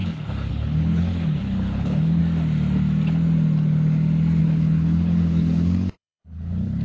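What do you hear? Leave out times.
Jeep Wrangler JK's engine working as the 4x4 crawls up a rock step, revs rising and falling.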